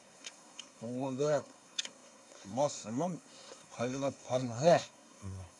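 A steady high-pitched insect drone runs through, with men's voices talking in short bursts over it.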